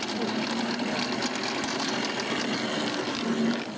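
Miniature ride-on locomotive pulling its passenger cars past at close range: a steady motor hum with fast, irregular clicking and rattling of the train running on the small-gauge track, which eases off near the end.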